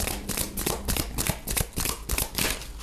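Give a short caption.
A deck of cards being shuffled by hand: a rapid, uneven run of crisp card clicks.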